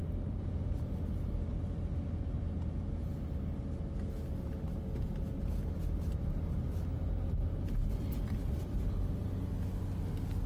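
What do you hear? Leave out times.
Steady low rumble of engine and road noise inside a moving car's cabin.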